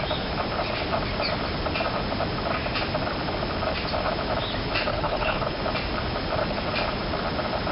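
Garden birds chirping: a dense run of quick, squeaky calls, with higher chirps and ticks every second or so.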